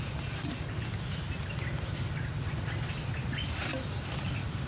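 Hand work on a dirt floor with a wooden stick: one sharp knock just under a second in, then a rustling scrape near four seconds, over a steady low background rumble.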